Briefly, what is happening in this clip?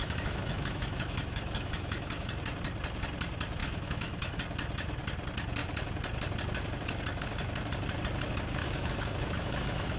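Tractor engine running with a rapid, regular knock.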